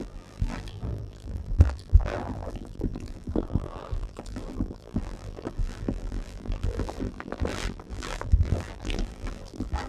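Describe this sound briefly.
Eating by hand from a metal tray: chewing and mouth sounds, with fingers scraping up rice and chicken and tapping on the tray, heard as irregular small clicks and knocks.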